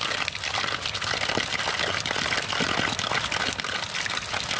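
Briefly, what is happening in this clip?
Steady rain falling, with runoff water splashing and trickling.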